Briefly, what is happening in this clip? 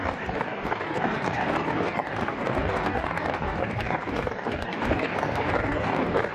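Large crowd applauding steadily, many hands clapping without a break.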